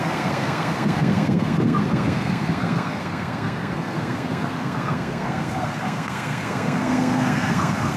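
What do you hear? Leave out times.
Heavy ocean surf breaking and washing up a sand beach: a steady rushing.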